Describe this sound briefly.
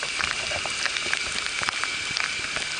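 Heavy rain striking a camera's protective case close to the microphone: a dense patter of sharp drop hits over a steady hiss.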